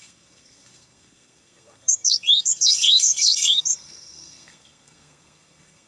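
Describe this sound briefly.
Cinereous tit (gelatik batu) singing.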